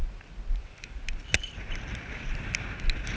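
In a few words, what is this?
footsteps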